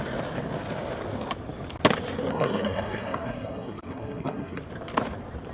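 Skateboard wheels rolling steadily over paving, with sharp clacks of the board against the ground: the loudest about two seconds in, another just before it, and one more near the end.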